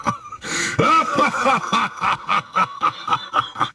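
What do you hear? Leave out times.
A man's long, loud laughter.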